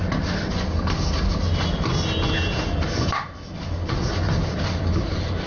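Hands kneading soft pearl millet (bajra) dough in a steel plate: quiet pressing and rubbing of the dough against the metal, with two sharp knocks about a second apart near the middle.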